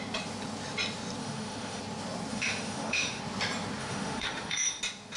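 Metal fork clinking and scraping against a white plate and a small sauce bowl: a string of separate sharp taps, the loudest near the end.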